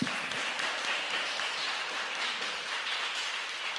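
Audience applauding: many hands clapping together in a steady patter.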